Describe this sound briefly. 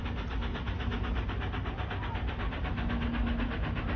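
An engine running steadily with a fast, even pulse, holding the same level throughout.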